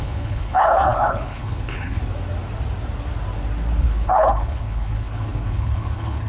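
Animal calls: a short cry that falls slightly in pitch at the start, then two short, harsh calls about a second and four seconds in, over a steady low hum.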